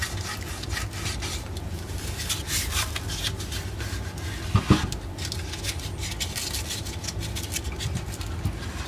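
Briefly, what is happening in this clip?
Hand scraping and rubbing strokes on a carved wooden duck decoy, irregular and fine-grained, with a few sharp knocks of the piece or tool along the way, over a steady low hum.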